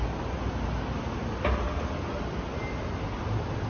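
Steady traffic noise from taxis at a covered pickup lane, a low rumble under an even hiss. One sharp knock comes about one and a half seconds in.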